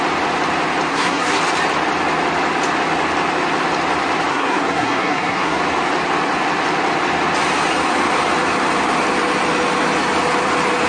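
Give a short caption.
Bullard Cutmaster vertical turret lathe running under power.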